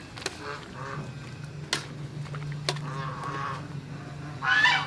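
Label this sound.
goose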